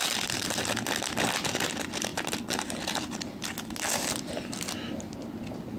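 Foil trading-card booster pack wrapper being torn open and crinkled, a dense crackling that is loudest just after the start and again about four seconds in, then dies down for the last second or so.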